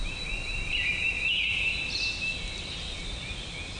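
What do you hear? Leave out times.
Wild turkey gobbler gobbling.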